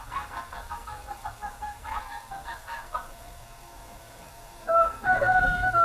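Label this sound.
rooster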